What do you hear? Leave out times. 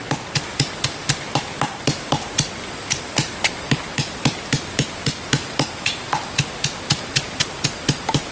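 Wooden pestle pounding in a wooden mortar.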